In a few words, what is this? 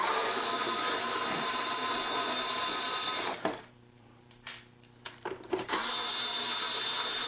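power screwdriver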